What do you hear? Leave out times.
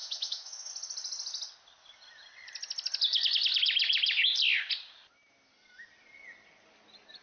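A songbird singing faintly: phrases of rapid trilled notes, three of them ending in a quick downward flourish, with a softer trill between the first two.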